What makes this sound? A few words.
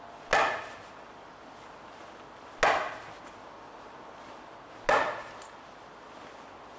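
mallet on axe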